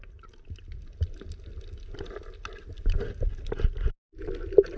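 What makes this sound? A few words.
underwater water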